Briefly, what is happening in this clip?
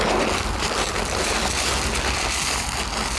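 Kitchen sponge squeezed and kneaded by hand in thick soap foam: wet crackling of suds.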